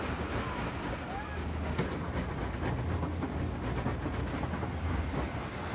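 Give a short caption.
Joris en de Draak wooden roller coaster train rumbling steadily along its wooden track.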